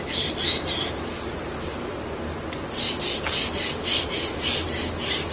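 Steel knife blade drawn in light, quick strokes across a wet Tsushima nagura natural whetstone: a faint, even scraping hiss at about three to four strokes a second, in two runs with a pause of about two seconds between them. These are water-only, light-pressure finishing passes that refine the edge.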